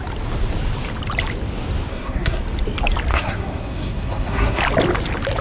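Kayak paddle strokes in calm lake water: blades dipping, splashing and dripping, busiest about two and a half and four and a half seconds in, over a steady low rumble.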